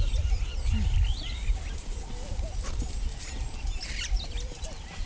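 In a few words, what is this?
wind and birds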